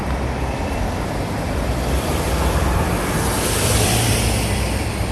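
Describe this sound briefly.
Street traffic noise.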